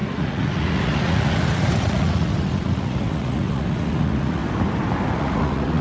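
Jet engine noise of a Boeing 737-800 with CFM56-7B turbofans flying overhead: a steady rushing roar whose pitch slowly falls as the aircraft passes.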